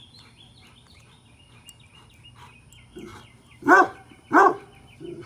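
A dog barking: two loud barks about half a second apart a little after three and a half seconds in, with softer barks around them. A faint, steady high chirping runs behind.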